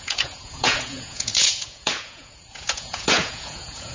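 Dry bamboo sticks snapping and knocking against each other and the rock as they are handled: about five sharp, separate cracks, the loudest about a third of the way in.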